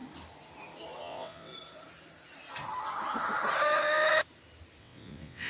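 Hens clucking, faint at first, louder from about two and a half seconds in, then stopping suddenly a second and a half later.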